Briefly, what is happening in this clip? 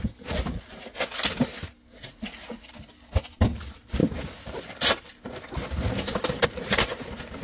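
Cardboard boxes and packing paper being handled: irregular rustling, scraping and small knocks.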